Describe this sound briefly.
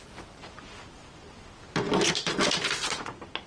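White-coated metal tube frame of a rolling cart being handled and set down on a table, knocking and clinking against the tabletop and other parts.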